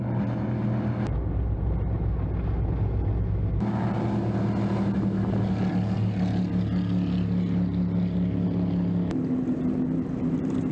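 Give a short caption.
Offshore powerboat V8 engines running loud and revving.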